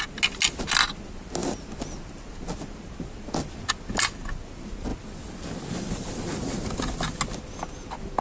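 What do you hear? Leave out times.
Small plastic parts of a model tarped container clicking and tapping as they are handled and pulled apart: scattered sharp clicks, some in quick clusters.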